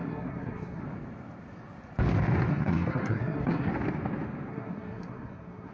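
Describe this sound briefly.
Aerial fireworks shells bursting.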